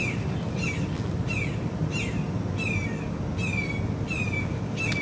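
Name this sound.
bird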